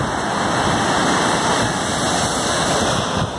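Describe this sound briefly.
Ocean surf: waves breaking and washing up the beach in a steady rush of water.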